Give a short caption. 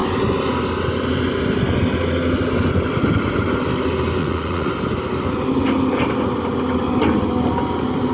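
Diesel engine of a Doosan wheeled excavator running steadily with a constant drone while it digs and loads sand, with a few sharp knocks.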